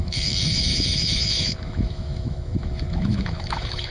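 Wind buffeting the microphone over water slapping against a small boat's hull on a lake, a steady low rumble. A high hissing buzz starts sharply about a third of a second in and stops just as sharply about a second and a half later.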